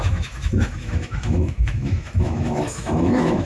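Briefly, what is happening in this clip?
Nursing mother dog panting softly, with her newborn puppies crying.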